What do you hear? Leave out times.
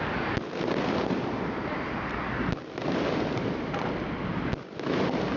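Fireworks going off.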